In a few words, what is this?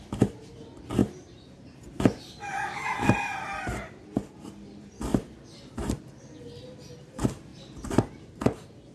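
rooster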